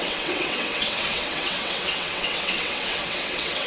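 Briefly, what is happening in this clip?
Handheld shower head spraying water into a shallow aluminium basin.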